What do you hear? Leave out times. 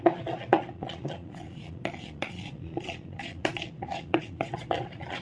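A metal spoon stirring melted white compound chocolate in a plastic bowl, mixing in red food colour, with irregular scrapes and taps of the spoon against the bowl.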